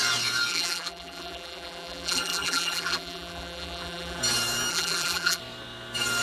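Table saw running with a steady whine, cutting through small pieces of wood four times in a row, each cut lasting about a second.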